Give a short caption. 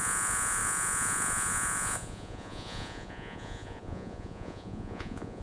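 SciAps Z-200 handheld laser analyzer running a test shot on a stainless steel sample.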